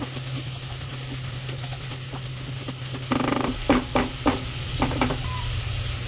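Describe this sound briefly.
Chicken pieces, and later shredded carrots, sizzling in hot oil in an aluminium pot, stirred with a silicone spatula that scrapes and knocks against the pot in a few short clusters, with a steady low hum underneath.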